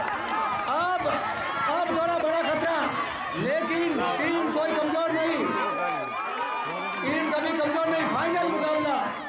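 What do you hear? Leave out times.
Crowd of kabaddi spectators shouting and calling out, many voices overlapping at once.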